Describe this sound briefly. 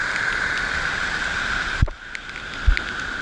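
Rushing water from a stream torrent flooding across a hill path, mixed with wind on the camera.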